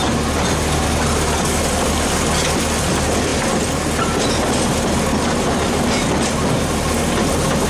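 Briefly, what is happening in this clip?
Narrow-gauge diesel locomotive running steadily as it hauls the train, with the carriage rumbling along the track.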